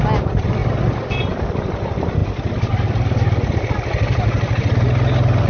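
Quad bike (ATV) engine running while riding over sand, a steady low hum that eases off about one and a half seconds in and builds up again toward the end.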